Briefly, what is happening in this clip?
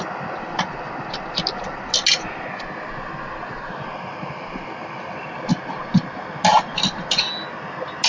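Scattered light clicks, taps and scrapes of hands handling parts and wiring inside a disk drive's case, over a faint steady background hiss.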